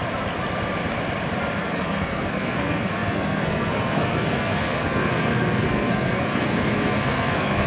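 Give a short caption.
Scania truck's diesel engine running as the truck approaches slowly, growing gradually louder.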